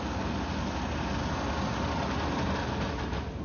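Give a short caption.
Passenger ferry's engine running under way.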